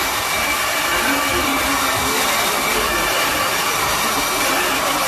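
Handheld hot-air blower running steadily with a constant rushing hiss, aimed at a smartphone's back panel to heat and soften the adhesive so the back can be opened.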